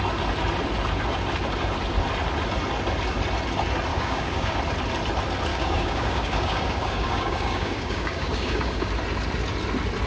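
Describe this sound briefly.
Steady rushing of water over a low rumble, with no distinct events.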